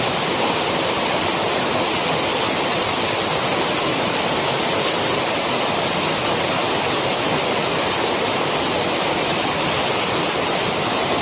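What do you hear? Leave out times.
Waterfall: a loud, steady rush of falling water that does not change.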